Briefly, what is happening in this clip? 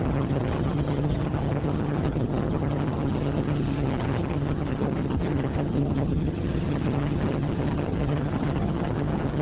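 Heavy wind buffeting the microphone at riding speed, with the steady drone of the Aprilia Tuareg 660's parallel-twin engine underneath.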